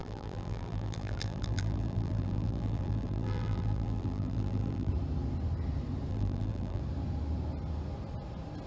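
Road traffic: a vehicle rumbling past for several seconds, with one short horn toot about three and a half seconds in, over a steady background hum.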